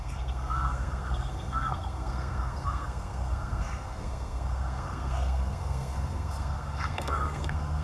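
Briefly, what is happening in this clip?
Wild birds calling: short calls repeated again and again over a steady low rumble.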